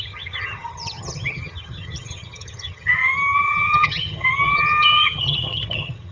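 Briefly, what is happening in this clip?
Small songbirds chirping and singing in pine forest.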